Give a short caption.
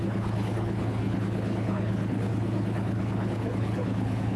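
A sightseeing cruise boat's engine heard from on board, running with a steady low drone under a wash of water and wind noise.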